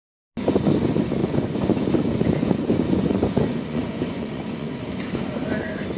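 Irregular low rumble and rattle inside a pickup truck's cab. It starts abruptly after a short silence and eases off over the next few seconds.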